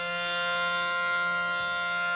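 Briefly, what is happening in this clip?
Blower motors of an automatic rollover car wash winding up with a rising whine that levels off into a steady whine.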